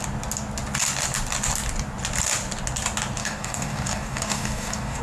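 Light crinkles and clicks from small items being handled, sharpest about a second in and again about two and a half seconds in, over a faint low hum.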